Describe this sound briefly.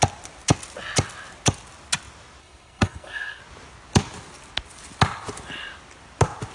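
Axe chopping into a dead-wood stake to sharpen it to a point.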